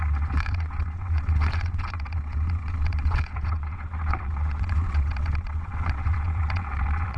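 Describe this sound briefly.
Mountain bike riding fast along a leaf-covered forest trail. The tyres roll over dry leaves and dirt with frequent small clicks and rattles from the bike, over a steady low rumble of wind and vibration on the mounted camera's microphone.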